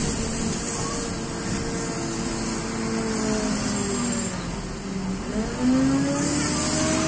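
Tezeller TezAuto LF1200 city bus engine heard from inside the bus: its pitch falls as the bus slows, holds low for a couple of seconds, then rises again from about five seconds in as the bus pulls away. A brief hiss right at the start.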